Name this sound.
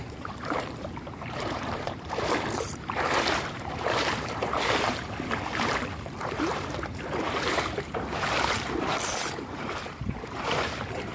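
water lapping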